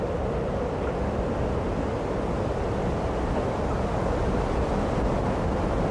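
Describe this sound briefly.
A steady rushing, rumbling noise like wind, unbroken and even throughout, with no distinct events.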